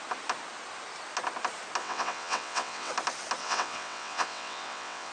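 A quick, irregular run of faint, sharp clicks, about a dozen and a half, most of them bunched between a half and three and a half seconds in, over a low steady hiss.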